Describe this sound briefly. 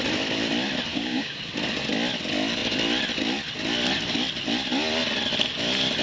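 Enduro dirt bike engines revving up and down continually in short bursts at low trail speed. The rider's own bike climbs a narrow, rutted dirt track with other dirt bikes running just ahead.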